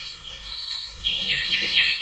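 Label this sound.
bird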